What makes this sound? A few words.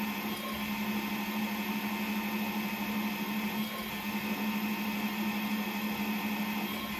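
lathe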